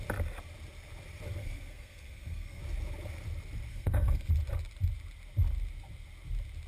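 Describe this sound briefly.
Canoe moving through floodwater, picked up by a camera taped to its bow: irregular low thumps and knocks of paddle strokes and water against the hull.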